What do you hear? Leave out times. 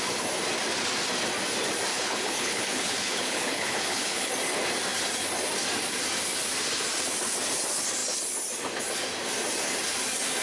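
Freight train of covered hopper cars rolling steadily past close by: the steel wheels keep up a continuous loud rumble and clatter on the rails.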